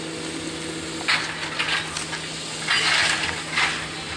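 O&K 0-8-0T narrow-gauge steam tank locomotive working a mud train: a few sharp, unevenly spaced chuffs of exhaust begin about a second in, over a steady low hum.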